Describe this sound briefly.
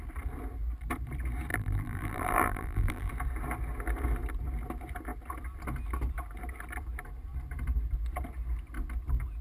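Wind buffeting the microphone and water rushing past the hull of a Tripp 37 sailboat under sail, the rush swelling in surges a few times.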